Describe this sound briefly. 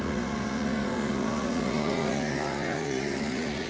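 Dirt-track hobby stock race cars running laps in a race, several engines' tones overlapping and rising and falling as they go around the oval.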